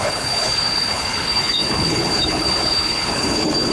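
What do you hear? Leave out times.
Narrow-gauge steam train rolling on the track: steady rail and car noise with a few irregular knocks, over a steady high-pitched tone.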